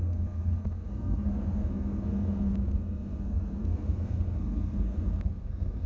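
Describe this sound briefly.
Steady low rumble of wind and road noise on a camera riding with a bicycle at racing speed.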